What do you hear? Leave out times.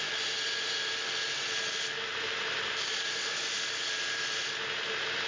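Electric belt grinder running, with metal pressed against the abrasive belt: a continuous grinding hiss over a steady motor hum.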